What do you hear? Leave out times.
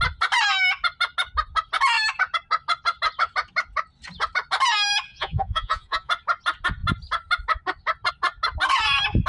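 Chickens clucking and calling continuously in rapid pulses, with repeated short calls and rooster crowing among them; the birds in view are Old English Bantam roosters.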